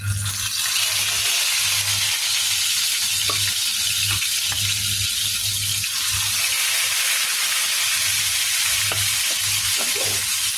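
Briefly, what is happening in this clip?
Pieces of spice-rubbed fish frying in hot oil in a glass skillet: a loud, steady sizzle that starts suddenly as the first piece goes into the oil. A wooden spatula knocks lightly against the pan a few times.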